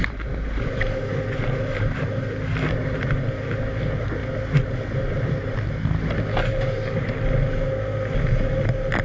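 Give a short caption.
Outboard motorboat running at speed: a steady engine hum mixed with wind on the microphone and the hiss of spray off the hull.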